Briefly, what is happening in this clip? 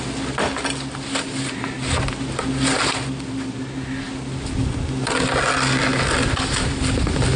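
Snow shovel scooping and crunching through packed snow in irregular strokes.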